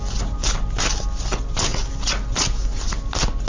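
A deck of tarot cards being shuffled by hand: an irregular run of card snaps and slaps, a few a second.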